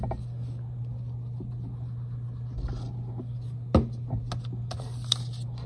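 Sheets of paper being handled on a table: faint rustling and sliding, with a few sharp taps, the loudest about four seconds in and another just after five seconds.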